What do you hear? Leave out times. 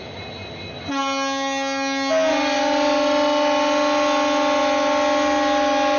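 Indian Railways WDP4 diesel locomotive (EMD GT46PAC, two-stroke V16) running under power as it pulls its train away.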